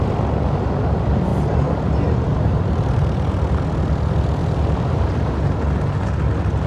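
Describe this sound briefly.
Small propeller airplanes taxiing by, engines running steadily.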